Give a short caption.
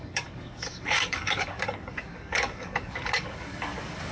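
Steel wire rod and a steel bending bar clinking and scraping against a homemade angle-iron bender as rebar stirrups are bent by hand. The sound is irregular clusters of sharp metallic clicks and clinks, with a few longer scrapes.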